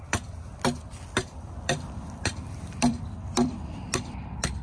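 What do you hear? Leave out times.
Hammer striking steel rebar stakes, driving them into the ground to hold wooden form boards.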